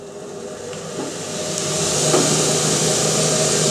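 Bench grinder running as a piece of metal is cleaned up on it: a steady motor hum with a hiss of grinding on top. It grows louder over the first two seconds, then holds steady.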